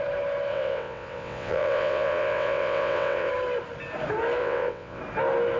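Steam whistle of Milwaukee Road 261, a 4-8-4 steam locomotive, sounding a steady chord in the grade-crossing pattern: a long blast that ends about a second in, a second long blast, a short one, and a final long blast starting near the end. The train's running noise continues underneath.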